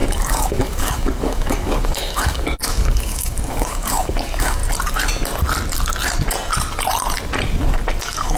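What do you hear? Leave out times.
A person biting into and chewing sesame-crusted brown cake, with many small sharp crunches coming irregularly throughout.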